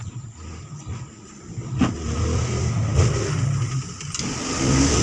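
A motor vehicle's engine running, a low rumble with a hiss that grows louder near the end.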